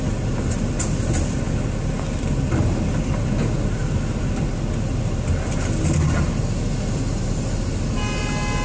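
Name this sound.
vehicle engine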